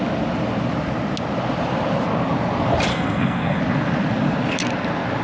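Steady rushing outdoor background noise with three short, sharp clicks about a second and a half apart.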